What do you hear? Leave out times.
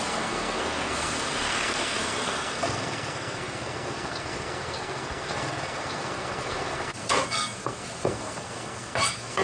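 Heavy Chinese cleaver chopping roast meat on a thick round wooden chopping block.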